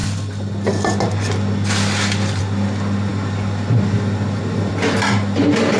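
Kitchen clatter of dishes and cutlery being handled over a steady low hum: a few clicks, a knock about three and a half seconds in, and a burst of clinking near the end.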